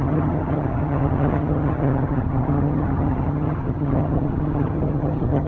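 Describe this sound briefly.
Wind rushing over the microphone and rumble from a moving electric scooter, steady throughout, with a faint steady hum underneath.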